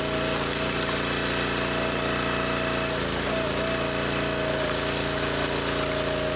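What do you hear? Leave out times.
Small gas engine of a SplitFire log splitter running steadily.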